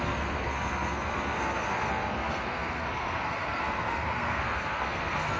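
Steady road traffic rumble and hiss, with a single sharp firework bang just after the start.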